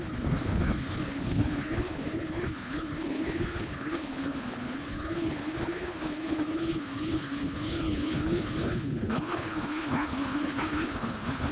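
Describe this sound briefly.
A small engine on lawn equipment runs at high speed without a break.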